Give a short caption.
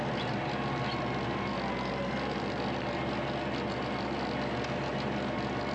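Tractor engine running steadily under load, driving a rear-mounted rotary tiller (rotavator) that churns dry, clodded soil: a constant, even drone.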